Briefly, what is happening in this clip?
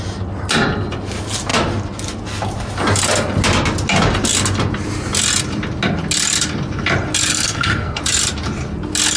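Socket ratchet wrench clicking as it loosens the bolts on a washer's transmission case.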